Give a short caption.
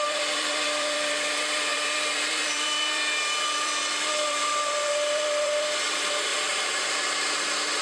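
Four-spindle CNC router cutting a wood panel: a steady spindle whine over the rasp of the router bit through the board, swelling and easing slightly as the cut goes on.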